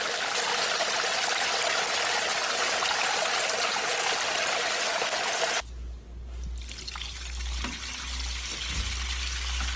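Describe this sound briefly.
Water from a small garden pond waterfall splashing into the pond, heard in two versions.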